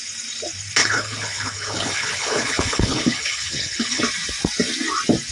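Curry sizzling in a kadhai over a wood fire, with a steady hiss, scattered crackles and a few sharp clicks and scrapes from a spatula stirring it.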